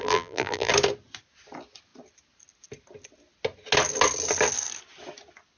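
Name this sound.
toy gumball machine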